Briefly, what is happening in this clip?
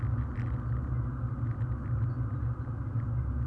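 Mazda MX-5 driving along at road speed, its engine and tyre noise heard as a steady low rumble from inside the cabin.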